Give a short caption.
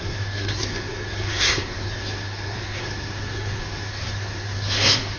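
Small pinch-action precision scissors snipping through quilt batting.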